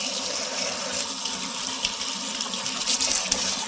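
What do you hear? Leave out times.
Kitchen faucet running steadily into a stainless steel colander in the sink, with a few small splashes as hands work pieces in the water under the stream.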